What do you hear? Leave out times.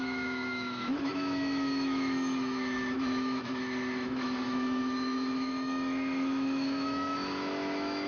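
Porsche 911 GT3 Cup race car's flat-six engine, heard from inside the car, running hard. Its pitch climbs and falls continuously as the car accelerates and slows.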